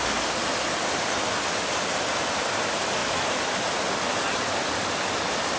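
Mountain creek water rushing and cascading over rocks: a steady, even rush.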